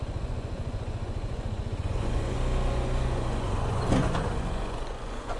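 KTM 390 Adventure's single-cylinder engine running at low road speed as the bike slows. A truck passes close by in the opposite direction about halfway through, its engine note joining in, with a brief clatter just after four seconds in.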